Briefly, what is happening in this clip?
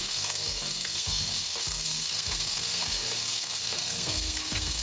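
Pork steak sizzling steadily on an electric grill plate, a continuous high hiss, with chewing close to the microphone.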